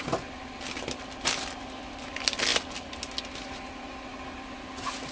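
Plastic parts bags rustling and crinkling as they are handled, in short scattered bursts spread through, over a faint steady low hum.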